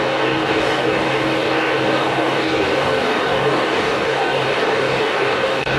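Creality CR-10 Mini 3D printer running mid-print: a steady whir of its cooling fans and a constant high tone as the stepper motors move the print head. A low hum drops away about halfway through.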